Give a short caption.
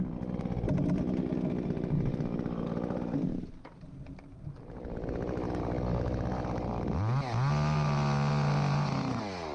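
Chainsaw engine running.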